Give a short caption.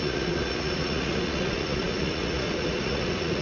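MiG-15 jet engine running in flight, heard inside the cockpit as a loud steady rush with a high turbine whine.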